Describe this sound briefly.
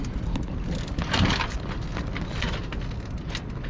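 Yacht sails slatting in a dying breeze: the sailcloth flaps with a few irregular sharp cracks, over a low steady rush of wind.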